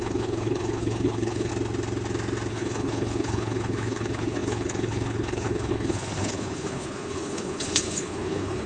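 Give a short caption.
The engine of bus WS65 pulling along under way, heard from inside the bus.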